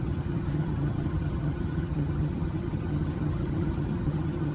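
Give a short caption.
Steady cabin noise of a Boeing 757-200 climbing out, heard from a seat over the wing: jet engine drone and airflow as a low rumble with a constant hum through it.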